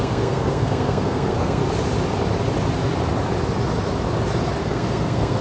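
Small police patrol boat running at speed: a steady engine drone mixed with the rush of its wake.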